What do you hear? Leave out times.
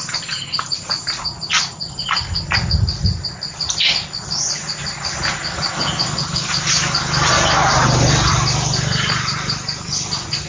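Insects droning steadily at two high pitches with a fine, fast pulse. Short chirps and clicks are scattered over it.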